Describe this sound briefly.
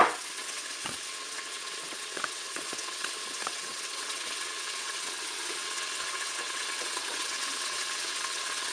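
Pork tenderloin medallions sizzling in hot butter with shallot and parsley in the Cookeo multicooker's pot on its browning setting, a steady high hiss growing a little louder.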